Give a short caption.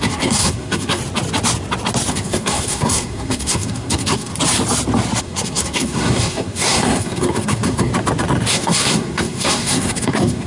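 Micron 01 fineliner pen scratching on paper in many short, quick strokes while hatching lines.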